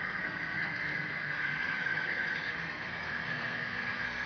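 HO scale model diesel locomotives running on the layout track, making a steady high whine over a low running rumble.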